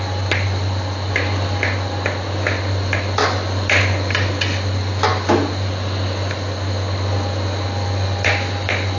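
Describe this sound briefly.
Kitchen knife cutting through a soft steamed khaman dhokla and clicking against the plate beneath: a scattering of faint, sharp ticks with a few louder knocks, over a steady low hum.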